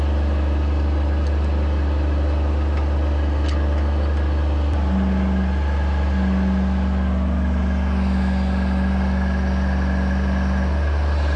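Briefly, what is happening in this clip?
Mini track loader's engine running steadily.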